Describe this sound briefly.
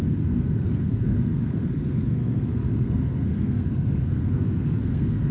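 Cabin noise of a Boeing 737-900ER climbing after takeoff: a steady, loud, low rumble of its CFM56-7B turbofans at climb power and the air rushing past the fuselage, with a faint steady whine above it.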